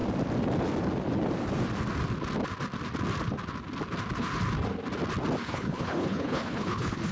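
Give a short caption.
Strong wind blasting the microphone, rising and falling in gusts, over heavy storm surf breaking on a sandy beach.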